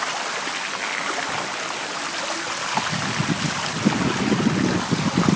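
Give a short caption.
Steady hiss of floodwater running over a street after a cloudburst.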